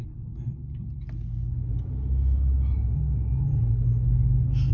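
Car running on the road, heard from inside the cabin: a steady low engine and road rumble that grows louder about two seconds in.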